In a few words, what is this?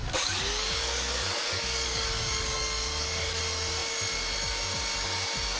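power sander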